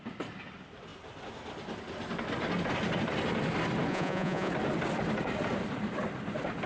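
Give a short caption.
Lancashire & Yorkshire Railway 0-6-0 saddle tank steam locomotive 51456 hauling a train of coaches past at close range, with steam hiss, exhaust beats and the rapid clickety-clack of wheels over the rail joints. The sound swells, dips briefly.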